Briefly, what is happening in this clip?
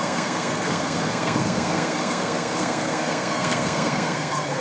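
Shantui SD16 crawler bulldozer working, its Weichai WD10 diesel engine running.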